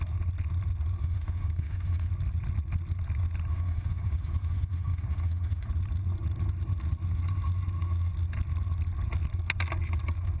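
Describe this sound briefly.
Steady low rumble of wind buffeting the microphone of a camera moving quickly along a gravel path, with a few sharp clicks.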